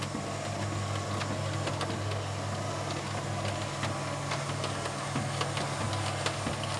Sound effects > Objects / House appliances
Macro This is a recording of an door shutter closing completely. The sound captures the entire event from start to finish. Meso The event is broken down into distinct actions: the slow descent of the shutter, the final closing motion, and the closing of the horizontal slats. The sound is a combination of the continuous sound of the shutter lowering, followed by the percussive 'clack' of the slats closing together. Micro The recording has a distinct two-part sonic envelope. The initial sound is a continuous, mechanical rumble or whirring noise with a low frequency, indicating the downward movement of the shutter. This is followed by a series of distinct, sharp clicks and clacking sounds as the slats interlock and move upward to close the gaps, creating a staccato effect. Technical Recorded with a Rode Wireless GO II RX, using two TX and an Android phone.
everyday, house